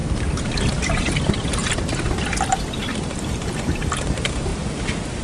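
Milk pouring in a thin stream from a plastic bucket into a brass bowl, a faint trickle with small drips.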